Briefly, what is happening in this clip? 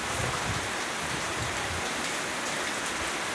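Steady rain falling on trees and the ground, an even hiss throughout.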